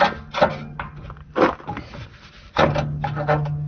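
A cut steel patch knocking and scraping against a steel chassis frame crossmember as it is handled and set in place: several sharp knocks, over a steady low hum that grows stronger near the end.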